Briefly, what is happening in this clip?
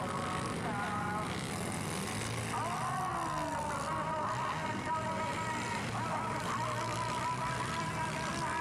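Several dirt bike engines running at high revs, their pitch climbing and dropping as the riders open and close the throttle around the track.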